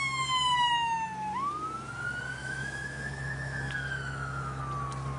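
Emergency vehicle siren in a slow wail: the pitch slides down, sweeps back up about a second in, then falls again. A steady low engine hum runs underneath.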